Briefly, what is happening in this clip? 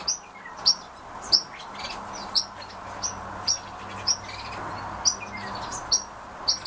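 Small cage birds in an aviary chirping: many short, sharp, high calls, one after another, over a low steady background hum.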